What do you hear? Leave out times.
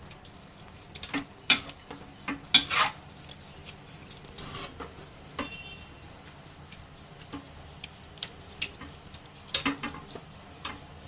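Metal spatula scraping and knocking against a stainless-steel kadhai while grated bottle gourd cooking in milk is stirred, in irregular strokes.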